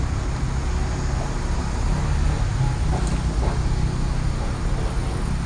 Guishan Station, Yilan County - Outside the station
Outside the station, Birdsong, Very hot weather, Traffic Sound